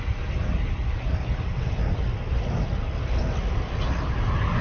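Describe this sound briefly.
Wind buffeting the camera microphone while riding a road bicycle, a steady low rumble.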